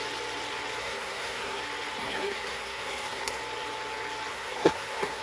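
Soy sauce and vinegar bubbling around chicken thighs in a hot pan, a steady simmering hiss. There is a sharp click about four and a half seconds in, followed by a softer one.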